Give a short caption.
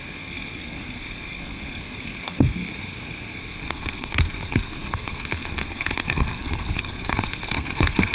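Muffled underwater sound picked up through a camera housing on the riverbed.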